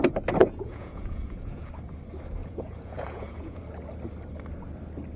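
Water lapping against a small boat's hull, with a steady low wind rumble on the microphone. A quick cluster of sharp clicks and knocks comes in the first moment.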